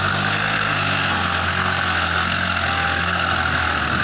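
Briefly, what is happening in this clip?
New Holland 3600-2 tractor's diesel engine running under load while it pulls a loaded trailer.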